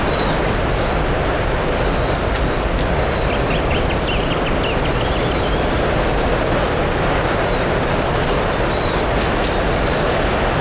Royal National Park, NSW, Australia - Picking up my microphone in the coastal forest in the morning
A few minutes of the morning ambience as you slowly start to hear me enter up the hillside to collect my recording. A quick check of the recorder, it worked? Yes! (I've come to pick up my recorder before only to find that I didn't set it up properly and it only recorded a few hours which has been very dissapointing!)
Recorded with an AT BP4025 into a Tascam DR-680.
BixPower MP100 was used as an external battery, it still had about half it's battery life left when I picked it up the next morning.